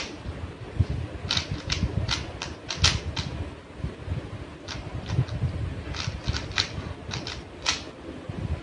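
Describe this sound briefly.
Plastic 3x3 speed cube being turned by hand: irregular clicking as its layers snap round.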